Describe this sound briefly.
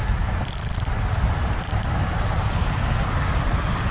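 Steady hum of distant interstate traffic. Over it.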